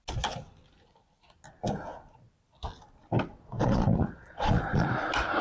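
Bundled plastic-insulated wires of a Toyota Prius wiring harness being handled and pulled apart by hand: scattered light clicks and crackly rustling, sparse at first and busier in the second half.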